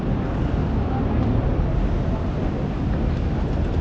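City street traffic running steadily, with wind rumbling on the microphone. Right at the end a pedestrian crossing signal starts a steady high beep.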